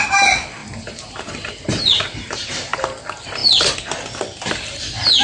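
A rooster crowing once at the start, loud and about a second long. It is followed by a few faint, short, falling chirps from birds, one every second or two.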